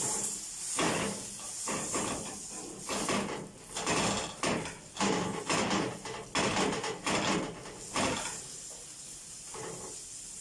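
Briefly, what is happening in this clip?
Meat-stuffed hawawshi bread sizzling in oil in a nonstick frying pan.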